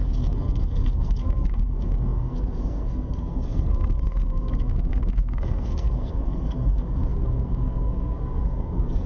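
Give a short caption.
Car cabin noise while driving: a steady low rumble of engine and tyres on the road, with a thin steady whine over it.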